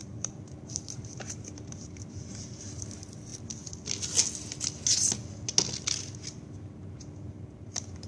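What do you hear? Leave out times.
Plastic drinking straw and double-sided tape being handled: scattered short rustles, crinkles and scratches as the tape is stuck and pressed onto the straw.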